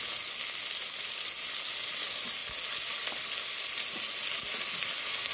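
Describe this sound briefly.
Raw chicken pieces sizzling in hot oil in a metal pot with sautéed ginger, garlic and onion: a steady hiss, with a few faint knocks as pieces go into the pot.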